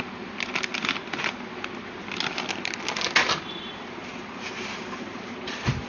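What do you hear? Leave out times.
Plastic bags crinkling and rustling in irregular bursts as hands rummage through a plastic crate of bagged items.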